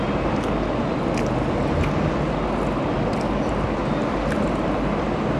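Steady rushing background noise with a few faint clicks.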